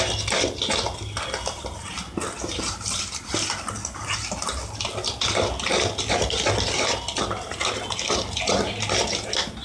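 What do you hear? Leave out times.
A utensil stirring thick chocolate cake batter in a steel mixing bowl: a quick, irregular run of scrapes and clinks against the metal.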